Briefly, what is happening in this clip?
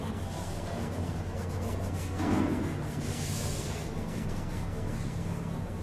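Chalk rubbing on a chalkboard in short repeated strokes as a drawing is shaded in, over a steady low hum.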